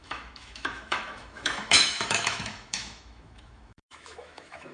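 A cat paws at a spoon wedged through the handles of two wooden cabinet doors, rattling the spoon and knocking the doors until they open: a quick run of clattering knocks, loudest about one and a half seconds in.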